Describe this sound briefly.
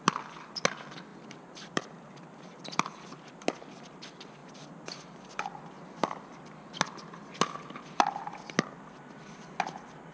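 Pickleball paddles striking a plastic ball in a doubles rally.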